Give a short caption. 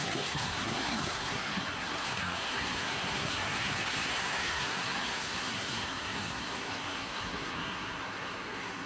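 Road noise of a Mercedes Sprinter ambulance driving past and pulling away, with wind buffeting the microphone; no siren is sounding.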